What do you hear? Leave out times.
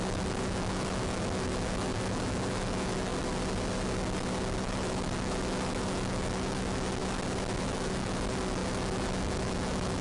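Flexwing microlight trike in cruise flight: the engine runs with a steady hum, under a constant rush of wind in the open cockpit.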